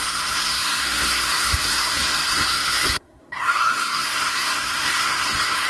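The four DC gear motors of a Freenove Arduino 4WD robot car running as it drives, a steady high whine. It cuts off abruptly about three seconds in, then rises again as the motors spin back up.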